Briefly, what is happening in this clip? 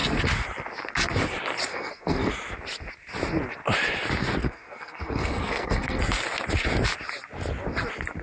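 Footsteps wading through deep, knee-high snow: an irregular run of soft crunching, swishing steps, with snow-laden branches brushing against the walker.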